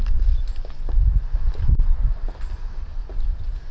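Footsteps of a few people walking on a concrete sidewalk, with a strong, uneven low rumble of wind buffeting the microphone.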